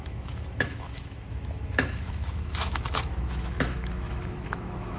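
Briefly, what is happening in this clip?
Wood fire crackling under a grill grate.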